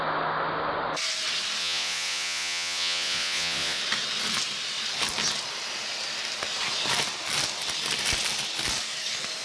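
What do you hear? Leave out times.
Vacuum cleaner running with a crevice tool, sucking up foil shreds, confetti and glitter from a hardwood floor. It starts as a dull, steady whoosh.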